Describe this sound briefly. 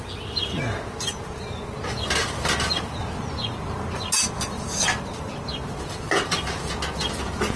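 Honeybees flying and buzzing around an open hive, with scattered clicks and knocks from hive equipment being handled.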